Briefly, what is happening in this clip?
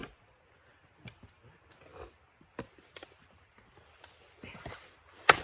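Axe chopping firewood on a block: a handful of sharp, irregularly spaced chops and wooden knocks.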